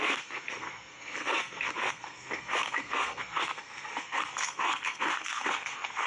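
Mouthful of crunchy foam reshaped ice coated in matcha powder being chewed close to a clip-on microphone: sharp, irregular crunches, about two or three a second.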